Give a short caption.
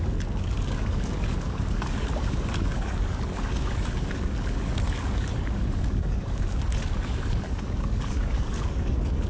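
Wind buffeting the microphone in a steady low rush, with scattered light ticks over it.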